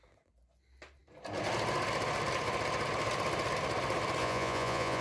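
Pfaff Variomatic 6085 sewing machine sewing a stretch stitch on fabric. It starts about one and a half seconds in, runs steadily at speed, and stops just before the end.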